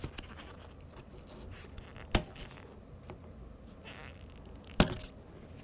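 Two sharp snaps, about two and a half seconds apart, against near silence: side cutters cutting through the fiber cable's two glass-reinforced plastic (GRP) strength rods.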